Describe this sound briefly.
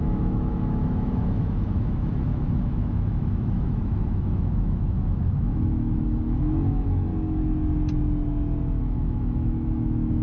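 Land Rover Defender 110's supercharged 5.0-litre V8 under acceleration.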